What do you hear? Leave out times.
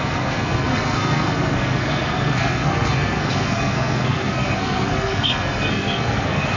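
Komatsu PC200 crawler excavator's diesel engine running at a steady pitch while it digs.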